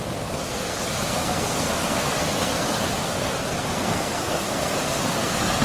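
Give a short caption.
Small Baltic Sea waves breaking and washing up a sandy shore.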